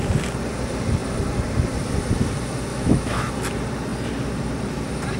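Steady low rumble of aircraft engines running, with a few scattered knocks and a short thump about two and a half seconds in.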